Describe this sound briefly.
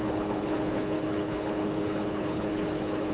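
A 1500 kVA Perkins diesel generator set running steadily, a loud hum with several held tones.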